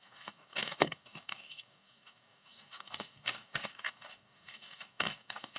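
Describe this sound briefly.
A deck of oracle cards being shuffled by hand: a long run of quick, irregular card snaps and rustles, with a few short pauses.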